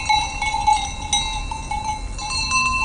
Saint-François-de-Sales, France - Quelques cloches de vaches
Quelques vaches dans une prairie, les insectes dans les herbes.
Auvergne-Rhône-Alpes, France métropolitaine, France, 19 August 2016, 18:30